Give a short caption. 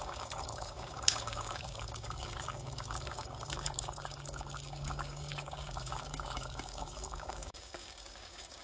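Pot of rice cooking over a wood fire.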